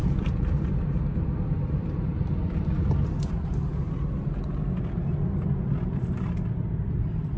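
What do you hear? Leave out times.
Road and engine rumble inside a BMW 4 Series cabin on the move.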